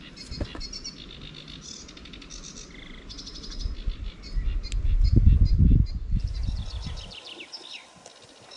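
Small birds chirping and twittering repeatedly in short high notes. A low rumbling noise swells for a couple of seconds past the middle and is the loudest sound.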